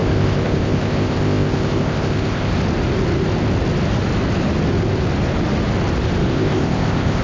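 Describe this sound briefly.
Sonex homebuilt light aircraft's engine and propeller at full power through the takeoff roll and climb-out, a steady loud drone. Heard from a camera mounted outside on the airframe, so wind rushing over the microphone dominates.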